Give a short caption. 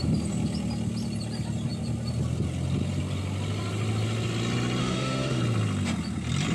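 Motorcycle engine running at a steady pitch.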